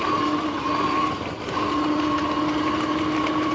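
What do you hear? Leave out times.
Sur-Ron X electric dirt bike's motor and drivetrain whining under way over grass, over a rush of wind and tyre noise.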